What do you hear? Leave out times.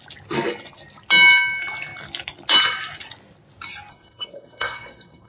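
Metal spoon stirring a wet curry in a steel pan: scattered scrapes and knocks against the pan.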